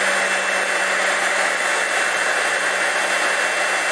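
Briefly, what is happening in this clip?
SRD drill sharpener's 5,000 RPM motor running with its cup wheel grinding the cutting edges of a drill bit: a steady hum under a hissing grind.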